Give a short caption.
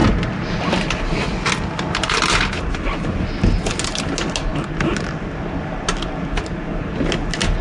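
Hand scrubbing and scraping of old window-tint adhesive off car window glass: irregular light clicks and ticks with a few short scraping strokes.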